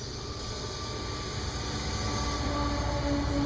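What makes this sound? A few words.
freight train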